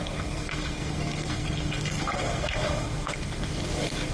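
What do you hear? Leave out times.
A man eating breakfast.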